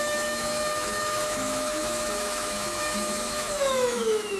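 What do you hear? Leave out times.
Eureka Forbes Super Clean handheld vacuum cleaner switched on.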